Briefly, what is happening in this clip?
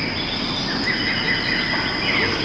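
Natural ambience of several wild birds chirping and calling at once: short whistled notes and quick rising and falling glides over a steady background hiss.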